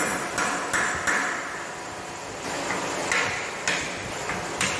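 Hammer blows on a wooden door frame being fixed into a doorway opening: about eight sharp strikes, four in quick succession, a pause of about a second, then four more.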